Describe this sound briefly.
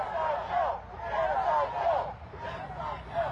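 Voices of people talking in the background, not close to the microphone, over a steady low rumble of traffic.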